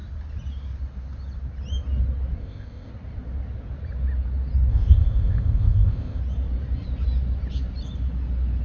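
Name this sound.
birds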